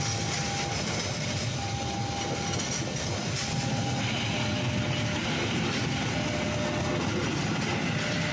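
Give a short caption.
KA Kertajaya passenger train's carriages rolling past, a steady rumble of steel wheels on the rails with brief recurring squealing tones.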